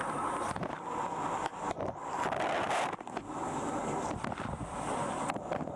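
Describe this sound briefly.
Water jets from a Fisher & Paykel Nautilus dishwasher's spray arm pounding and splashing over a camera in the rack during the wash cycle: a loud, unbroken, churning rush of water heard from inside the machine.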